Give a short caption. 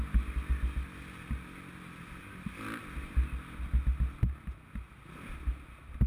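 Suzuki RM-Z450 four-stroke single-cylinder motocross bike engine revving hard and easing off as it is ridden over a rough dirt track.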